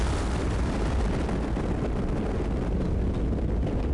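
A thunderclap cracks in just after the start and fades away over two to three seconds, over the steady low rumble of a thunderstorm.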